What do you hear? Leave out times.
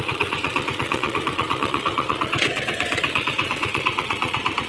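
VST Shakti 130 DI power tiller's single-cylinder diesel engine running steadily with a fast, even chugging.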